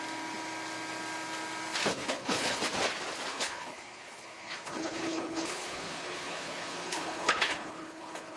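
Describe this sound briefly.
A cart tipper's powered lift runs with a steady hum as it raises a bin loaded with about 800 pounds of paper and tips it into a stationary compactor.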